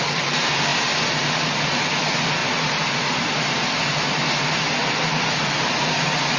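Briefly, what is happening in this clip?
Turbine helicopter engines running steadily, an even rushing drone with a thin high whine held throughout.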